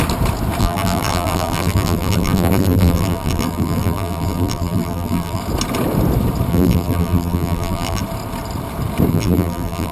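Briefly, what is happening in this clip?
Wind buffeting the microphone of a bike-mounted GoPro Hero 2 while riding, with road rumble and light rattling clicks from the mount.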